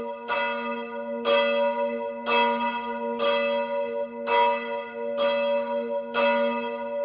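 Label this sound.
church bell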